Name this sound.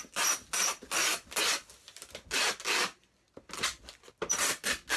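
packing tape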